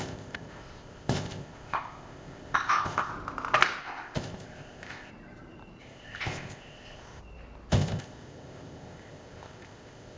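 A series of dull knocks spaced a second or more apart, with a burst of crunching and scraping about two and a half to three and a half seconds in: footsteps and debris underfoot on a rubble-strewn floor.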